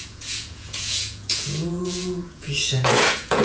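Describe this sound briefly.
Scraping and tapping of a small makeshift metal scraper in a plastic basin of sand-cement mortar: a run of short scrapes and clicks.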